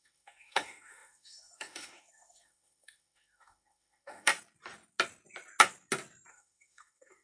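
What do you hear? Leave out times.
Clinks and knocks of tableware during a meal.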